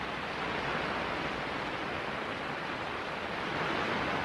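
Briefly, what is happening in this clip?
Jupiter's decametric radio emission (L-bursts) played back as shortwave receiver static.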